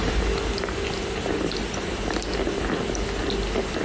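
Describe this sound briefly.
Close-up chewing of wet Chinese loess clay: many small crunches and wet clicks over a steady hum.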